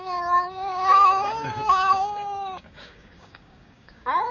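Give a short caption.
Domestic cat giving long, drawn-out meows with a wavering pitch.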